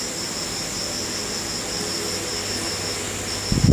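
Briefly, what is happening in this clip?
Crickets chirping steadily.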